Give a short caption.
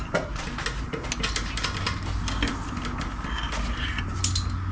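Scattered light metallic clicks and taps as an engine oil pump and its pickup tube are handled and fitted together, over a faint steady background hum.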